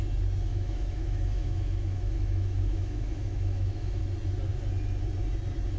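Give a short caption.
Steady low rumble and hum of running machinery or traffic.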